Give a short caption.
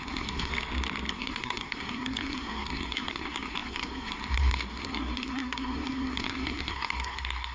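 300cc two-stroke dirt bike engine under way, its pitch rising and falling again and again as the throttle is worked. Many sharp ticks and knocks sit over it, with a steady low rumble beneath.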